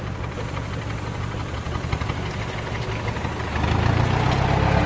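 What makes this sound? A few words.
truck engine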